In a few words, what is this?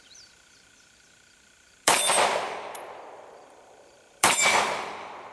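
pistol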